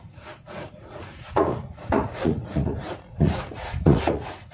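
A paintbrush stroking paint onto the wooden wall of a boat's cabin: repeated dry, scraping swishes of bristles on wood, unevenly spaced at roughly two strokes a second.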